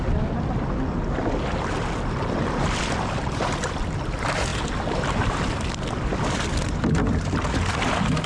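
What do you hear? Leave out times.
Splashing in shallow water as fish thrash and a person wades and sweeps a landing net, over a steady noise of moving water. A few sharper splashes stand out.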